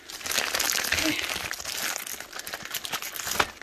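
A tough white plastic shipping bag crinkling and rustling as it is handled and worked open by hand, with a sharp click near the end.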